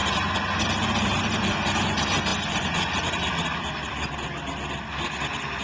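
Truck engine running as a tanker loader truck drives away, the sound easing off over the last couple of seconds.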